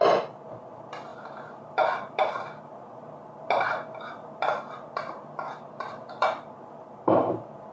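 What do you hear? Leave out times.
Spoon and fork clinking and scraping against glass and ceramic bowls and plates during a meal, with rice being spooned from one bowl into another. About a dozen short, sharp clinks come at uneven intervals.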